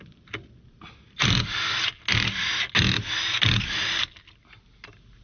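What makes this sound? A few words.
impact wrench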